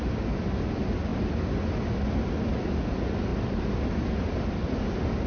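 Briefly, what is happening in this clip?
Cheonjiyeon Falls pouring into its plunge pool: a steady, dense rush of falling water.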